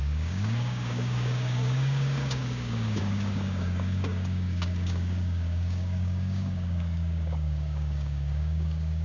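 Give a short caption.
Jeep Wrangler engine running.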